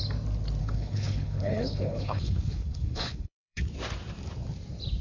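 Wet squelching of hands kneading chicken pieces in a bowl of green marinade, over a low steady hum, with occasional small bird chirps. The sound cuts out sharply about three seconds in and comes back as scattered short clicks.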